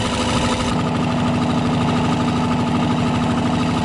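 A small engine running steadily at an even pace, with a constant hum.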